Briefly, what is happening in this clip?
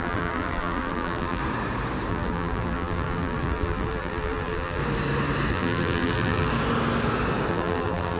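Steady city road traffic: cars and other vehicles running on a multi-lane road.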